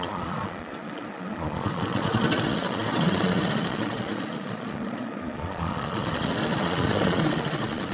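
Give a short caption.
Domestic sewing machine running a straight stitch along a double-folded hem in cotton fabric, a fast, steady rattle of needle and feed that swells and eases a few times as the pace changes.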